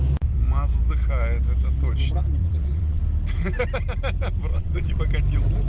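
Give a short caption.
Cabin noise inside a modified UAZ Patriot on the move.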